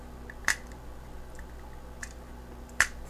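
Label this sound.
plastic housing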